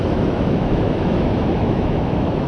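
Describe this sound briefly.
Ocean surf breaking and washing over a flat rock ledge, with wind buffeting the microphone: a loud, steady rush.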